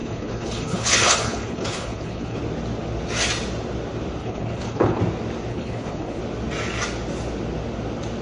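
Trowel scraping across a bare concrete floor in about six short strokes a second or two apart, the loudest about half a second in, over a steady low hum.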